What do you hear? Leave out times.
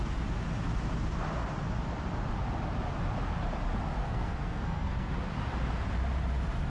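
Road traffic on a busy city street: a steady low rumble of car and motorcycle engines and tyres.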